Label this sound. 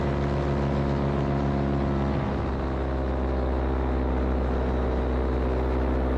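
paramotor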